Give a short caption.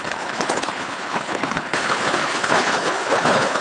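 Rain pattering on a tent tarp: many sharp drop taps over a steady hiss.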